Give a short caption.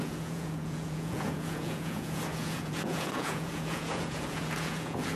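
Soft rustles and scattered light knocks as a Pembroke Welsh Corgi puppy wriggles and rolls about on a cushioned dog bed.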